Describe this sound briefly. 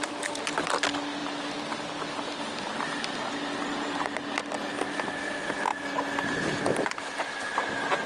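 Irregular plastic clicks, crackles and knocks from the corrugated polypropylene hull of an Oru Inlet folding kayak being folded and fastened together during assembly, over a steady low hum.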